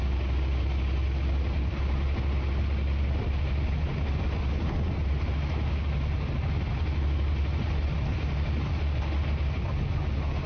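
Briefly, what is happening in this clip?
Hino 500 truck's diesel engine and wet-road noise heard from inside the cab, a steady low rumble with the hiss of heavy rain.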